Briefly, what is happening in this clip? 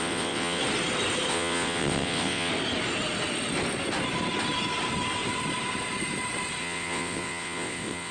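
R188 subway train arriving on elevated track, growing steadily louder as it approaches, wheels clattering over the rails.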